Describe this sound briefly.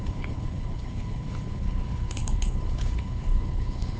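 Scattered light clicks of a computer keyboard and mouse, some in quick pairs, as a slideshow is worked, over a faint steady hum.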